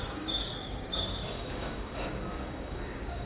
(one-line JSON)
{"title": "Husemannstr, Berlin, Germany - Second backyard, spring, birds, tenants", "date": "2014-05-25 13:43:00", "description": "Second backyard, spring, birds, vacuum cleaner", "latitude": "52.54", "longitude": "13.42", "altitude": "60", "timezone": "Europe/Berlin"}